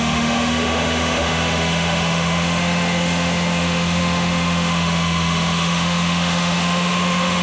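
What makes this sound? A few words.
car engine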